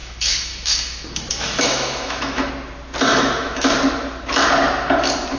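Repeated sharp metallic clacks, each with a short ring, as the hand wheel and worm drive of a Kearney and Trecker Autometric jig borer are worked by hand. The clacks come irregularly at first, then settle to about one every two-thirds of a second.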